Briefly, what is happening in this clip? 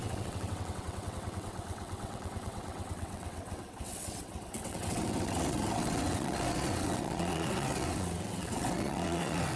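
Yamaha V-twin motorcycle engine idling with an even, pulsing beat.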